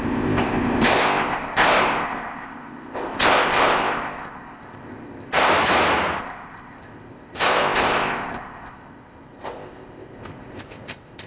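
Sig P220 .45 ACP pistol fired rapidly in four quick pairs, eight shots in all, each shot ringing out in the reverberant indoor range. After the shooting stops there are a few light clicks.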